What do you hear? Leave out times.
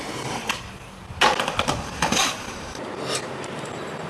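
Skateboard rolling on concrete.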